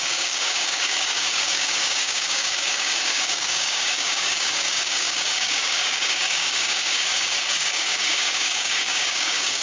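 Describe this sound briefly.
A few short strokes of resin being rubbed by hand on sandpaper.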